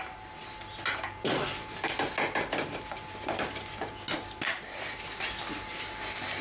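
Scattered metallic clinks and knocks of parts and tools being handled at a dirt bike's front wheel hub, the loudest about one and a half seconds in, over a faint steady hum.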